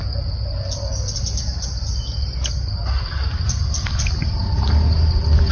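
Steady high-pitched chorus of insects, holding two unbroken pitches, over a low rumble that swells slightly about four and a half seconds in.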